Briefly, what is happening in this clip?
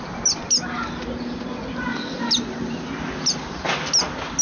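Small garden songbirds giving short, high chirps, each dropping quickly in pitch, about nine scattered through with irregular gaps.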